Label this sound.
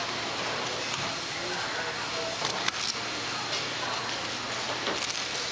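workshop ambience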